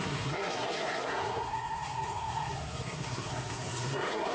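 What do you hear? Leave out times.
Freight locomotive's air horn sounding two long blasts of a steady chord.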